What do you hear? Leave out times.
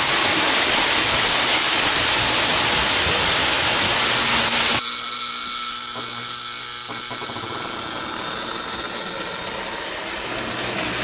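O-gauge toy trains running on a three-rail layout: wheels rumbling on the track and the electric motors humming.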